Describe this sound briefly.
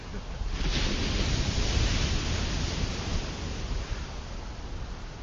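Ocean surf breaking on a sandy beach.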